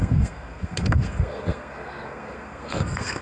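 A pair of kettlebells being cleaned into the rack and push-pressed overhead: a few dull thuds and sharp knocks of the bells and body movement, the clearest about a second in and again about three seconds in.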